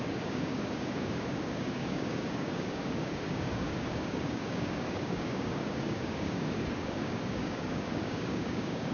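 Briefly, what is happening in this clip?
Water of a small river cascade pouring over rocks and churning through rapids, a steady, unbroken rush.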